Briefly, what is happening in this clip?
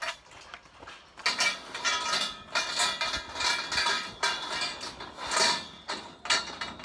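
Steel scaffolding being taken apart: repeated sharp metal knocks and clanks, the pipes ringing after the strikes.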